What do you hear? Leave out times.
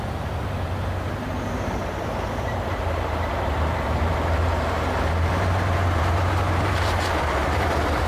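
Motor vehicle engine and road noise with a steady low hum, growing gradually louder as it approaches.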